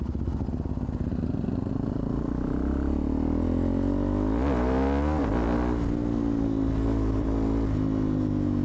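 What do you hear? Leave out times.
KTM Duke 390 single-cylinder engine pulling away and accelerating.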